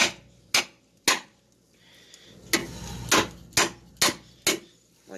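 Rubber mallet striking the new brake hose's retaining clip at its frame bracket to drive it home: three sharp blows, a pause of about a second and a half, then five more in quick succession.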